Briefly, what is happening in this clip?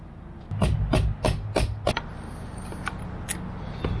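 Sharp metal clicks and knocks of locking pliers being worked onto a rusted-in Woodruff key on an outboard's steel driveshaft. Single clicks come first.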